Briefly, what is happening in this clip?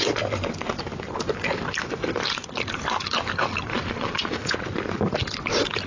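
Close-miked eating sounds: a person biting and chewing soft chunks of meat, with dense, irregular wet clicks from the mouth.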